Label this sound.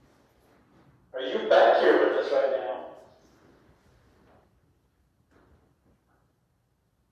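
voice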